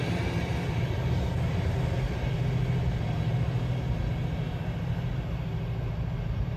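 Class 68 diesel locomotive's Caterpillar V16 engine working hard as the train pulls away, a steady low drone fading slowly, with the rumble of the coaches on the rails.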